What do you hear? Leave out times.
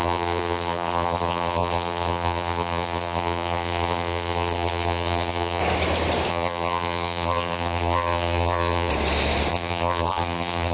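Water trickling and splashing from a small rock waterfall fountain into a garden pond, over a low steady hum.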